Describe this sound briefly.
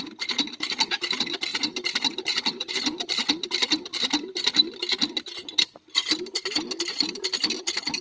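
Water glugging out of a plastic jerrycan, poured into a water pump's pipe to prime it.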